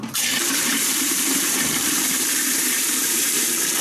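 Water gushing from a freshly installed brass hose bib into a galvanized metal watering can, a steady rushing hiss that starts a moment in and cuts off abruptly at the end. The flow shows the new PVC water line fed from the well is working.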